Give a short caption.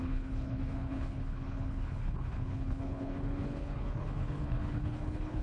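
Porsche 911 GT3 RS's naturally aspirated flat-six engine heard from inside the cabin at racing speed.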